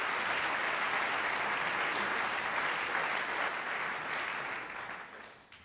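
Concert audience applauding, the applause dying away near the end.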